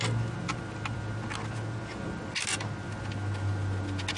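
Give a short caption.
Irregular light metallic clicks and clinks as a screwdriver works screws loose on small metal clamps inside an old gyroscope's metal casing and the clamps are lifted off and set down.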